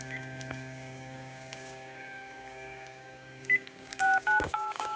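A steady hum on a telephone line, which the caller takes for a noisy central office battery supply, fades out about three seconds in. A short beep and then three quick two-tone dialling tones follow near the end, with a click among them.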